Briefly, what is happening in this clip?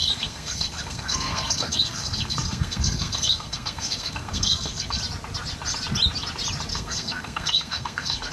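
Outdoor ambience: wind on the microphone in low rumbling gusts, with small birds chirping in the background in many short high chirps.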